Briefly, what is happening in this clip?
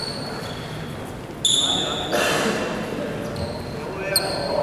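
Indoor basketball play on a wooden court: a ball bouncing with several sharp thuds, short high sneaker squeaks, and players' voices calling out, all echoing in a large sports hall.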